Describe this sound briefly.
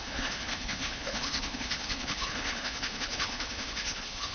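White pastel pencil scratching lightly on pastel paper in short, irregular strokes, drawing highlight lines. A steady low hum runs underneath.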